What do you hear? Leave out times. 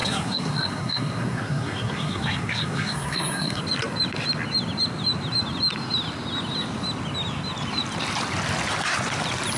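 Ducklings peeping continuously.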